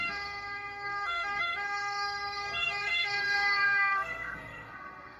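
Ambulance two-tone siren, switching between a high and a low note as the ambulance drives past. Near the end it drops slightly in pitch and fades as the vehicle moves away.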